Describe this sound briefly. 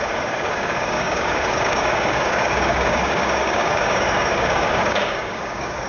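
Huron MU6 universal milling machine running.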